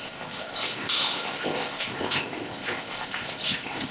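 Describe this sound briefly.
Close-up eating sounds of hands mixing rice and curry, with chewing and lip smacks as scattered soft clicks.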